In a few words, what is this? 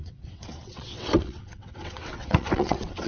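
book page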